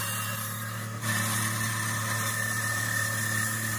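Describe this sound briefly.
Benchtop bandsaw running with its blade cutting through a block of pine: a steady motor hum under the hiss of the cut.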